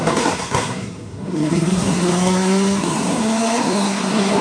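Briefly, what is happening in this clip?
Supercharged Hemi V8 of a Dodge Challenger Hellcat run on a chassis dyno: revved up and down several times.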